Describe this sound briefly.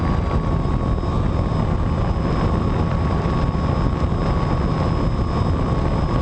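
DJI Phantom quadcopter's motors and propellers in flight, heard from the camera mounted on it: a loud, steady drone with a constant whine.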